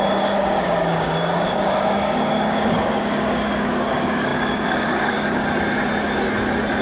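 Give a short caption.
Radio-controlled model trucks running, a steady mechanical hum whose pitch dips and rises again a few times.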